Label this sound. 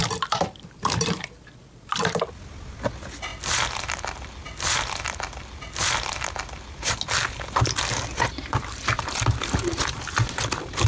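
slime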